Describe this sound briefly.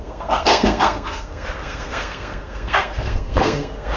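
A cardboard box being opened and unpacked by hand: flaps and cardboard inserts rubbing and knocking.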